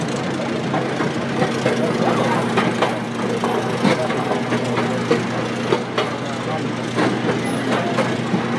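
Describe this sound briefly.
Miniature park train running on its narrow-gauge track, heard from aboard: wheels clicking over the rail joints over a steady engine hum.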